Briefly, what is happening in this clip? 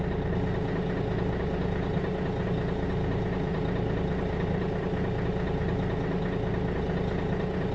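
Mercedes-Benz O530G Citaro articulated bus engine running steadily at an even speed with a low, regular throb.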